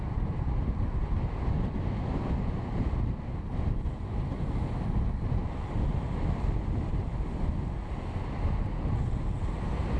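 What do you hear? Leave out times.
Wind buffeting a helmet-mounted camera's microphone while riding a road bike at race speed: a loud, steady low rush of noise.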